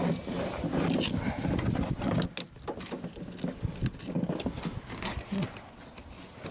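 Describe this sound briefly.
A ribbed rubber serpentine belt being worked loose by hand around an engine's fan with the engine off: rubbing and rustling of belt and sleeves against engine parts, with irregular clicks and knocks.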